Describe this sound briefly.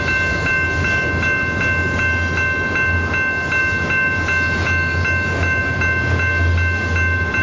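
Double-stack intermodal container train's well cars rolling steadily past, a continuous low rumble with a constant high-pitched ringing tone held on top.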